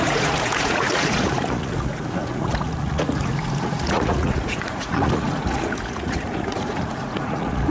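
A boat's motor running low and steady, with wind buffeting the microphone and water noise. A few short knocks or splashes, the sharpest about two-thirds of the way through.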